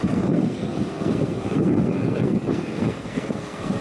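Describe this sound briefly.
Single-engine propeller biplane flying aerobatic manoeuvres overhead, heard from the ground. Its engine sound swells and fades in uneven surges as it turns.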